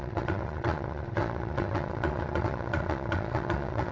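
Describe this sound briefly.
Jawa 350 two-stroke twin motorcycle engine idling with a steady, rapid pulsing rumble through the exhaust.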